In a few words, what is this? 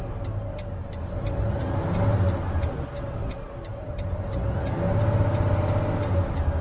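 truck engine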